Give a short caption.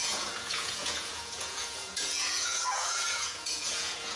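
Long metal spatula stirring and scraping a wet masala in a metal kadai, clinking against the pan a few times, while the masala sizzles as it fries with a little added water.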